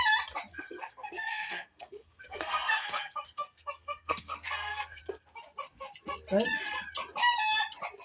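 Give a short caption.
Chickens clucking and calling.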